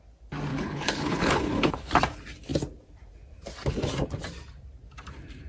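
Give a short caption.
Epson inkjet printer printing on kraft cardstock: the print head passes back and forth and the paper feed clicks, in bursts with short pauses.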